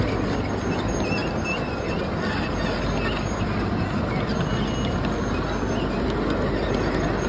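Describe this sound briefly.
Large-scale model freight train rolling along its elevated track, a steady rumble of wheels on the rails.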